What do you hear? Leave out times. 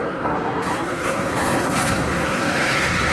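CNC pot-spinning machine running, a metal-spinning lathe.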